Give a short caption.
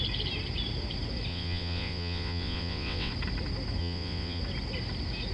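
Outdoor bush chorus: a steady, high-pitched insect drone.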